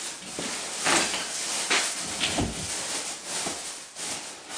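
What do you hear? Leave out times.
Irregular knocks, scrapes and rustling from hand work at the bottom of a basement wall.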